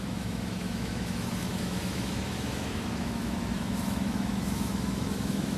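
An engine running steadily at a constant pitch, getting a little louder in the second half.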